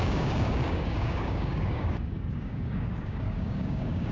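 Twin jet engines of a Sukhoi Su-30MKI fighter running at full power on takeoff, a loud, dense rushing roar. It dulls briefly in the middle and comes back near the end.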